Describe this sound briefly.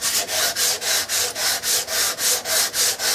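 Sanding block with sandpaper rubbed back and forth over a walnut rifle stock by hand.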